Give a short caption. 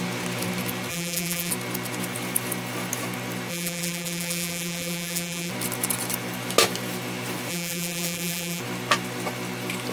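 Clicks and knocks of a Makita M693D 12V impact driver's plastic housing and metal hammer case being handled and fitted together during reassembly.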